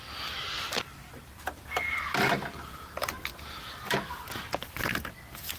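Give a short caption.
A few sharp clicks and knocks as jump-starter battery clamps and their cables are handled and clipped onto the battery terminals.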